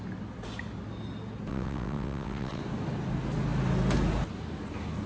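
Road traffic: a motor vehicle's engine hum grows louder over a couple of seconds, then cuts off suddenly about four and a half seconds in.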